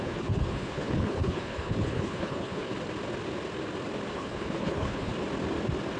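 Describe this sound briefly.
A steady mechanical hum over a constant bed of noise.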